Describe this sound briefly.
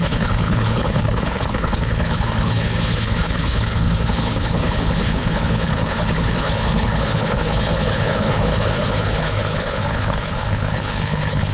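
Bell UH-1 Huey and AH-1 Cobra helicopters flying low, their two-blade rotors beating heavily over a thin steady turbine whine. The pitch of the sound sweeps as they pass.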